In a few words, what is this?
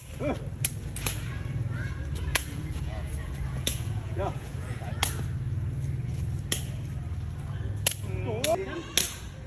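shuttlecock kicks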